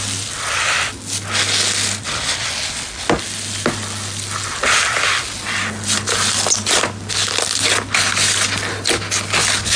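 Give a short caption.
Slime being squeezed and pressed by hand, making a quick run of sticky clicks and crackling pops.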